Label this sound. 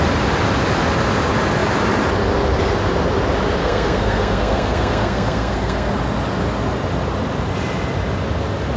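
traffic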